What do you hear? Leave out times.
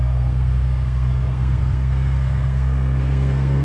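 Small outboard motor driving an inflatable dinghy along at steady throttle.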